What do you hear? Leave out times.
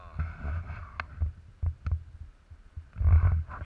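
Radio-controlled scale rock crawler knocking and thumping against granite as it tumbles, a series of sharp hard-plastic knocks with low thumps.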